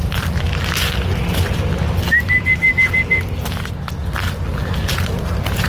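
Footsteps on a gravel path, with one whistle of about a second a little over two seconds in, held at a single high pitch and broken into quick pulses.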